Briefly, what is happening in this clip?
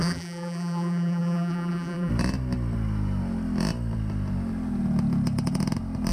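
Yamaha RX135 two-stroke single-cylinder engine, fitted with a catalytic-type silencer whose internals have been altered for more sound, revved in repeated throttle blips: each rev rises sharply and falls away.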